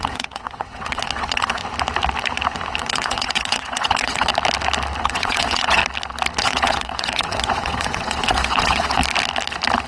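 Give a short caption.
Heavy rain in a thunderstorm, drops striking a surface close to the microphone in a dense, continuous crackle.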